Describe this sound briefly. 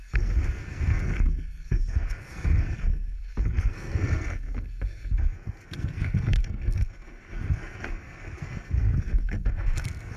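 Cross-country ski sliding and scraping over snow, heard close up from a camera on the boot.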